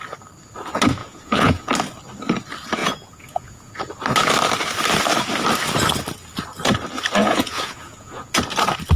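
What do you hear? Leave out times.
Oil palm harvesting chisel (dodos) chopping into the frond bases and bunch stalk of a low oil palm.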